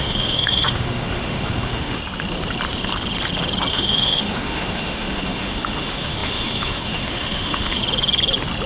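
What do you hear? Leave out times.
Night chorus of insects, likely crickets or bush-crickets.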